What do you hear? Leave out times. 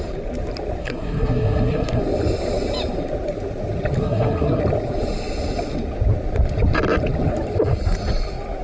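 Underwater sound of a scuba diver breathing through a regulator.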